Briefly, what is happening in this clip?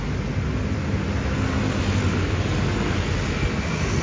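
Dense road traffic, many engines running and passing steadily.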